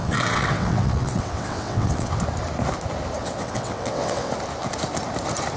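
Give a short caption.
Hoofbeats of a ridden Tennessee Walking Horse gaiting over dirt and dry leaves, with fine crackling underfoot.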